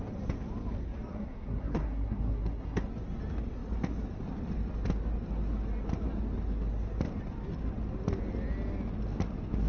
Elm St, Dallas, TX, USA - USA Luggage Bag Drag #11 (Night)
Recorded as part of the 'Put The Needle On The Record' project by Laurence Colbert in 2019.